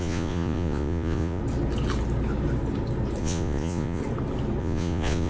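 Close-miked chewing and wet squishing of seafood boil eaten by hand. A handful of short sharp clicks come from fingers picking through the food in plastic boil bags, over a low steady hum.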